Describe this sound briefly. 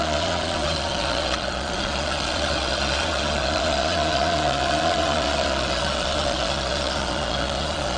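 4x4 off-road vehicle engine revving up and down, its pitch rising and falling, while stuck in a reed swamp.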